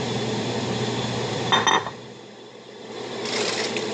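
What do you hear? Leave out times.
Steady hum of a running kitchen appliance.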